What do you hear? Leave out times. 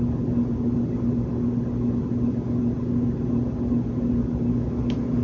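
Hampton Bay Wellston 44-inch ceiling fan running: a steady low motor hum over a soft rush of air.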